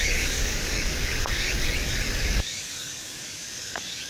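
A putter strikes a golf ball with one sharp click about one and a half seconds in, and a fainter click comes just before the end. Birds chirp faintly in the background, under a low wind rumble on the microphone that cuts off abruptly after about two and a half seconds.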